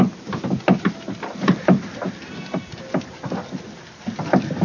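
Irregular light knocks and scuffs, a few a second at times, from a small fiberglass boat hull being handled and slid toward the water.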